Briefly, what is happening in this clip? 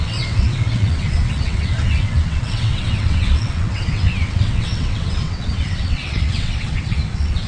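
Many birds chirping and calling in quick, repeated short notes, over a steady low rumble.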